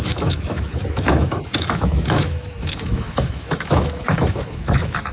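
Outdoor ambience with wind rumbling and buffeting on the microphone, broken by irregular knocks and clicks about twice a second.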